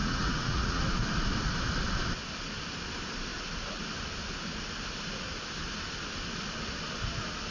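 Rushing water of a canyon stream and waterfall, a steady noise that changes abruptly about two seconds in, becoming a little quieter with less low rumble.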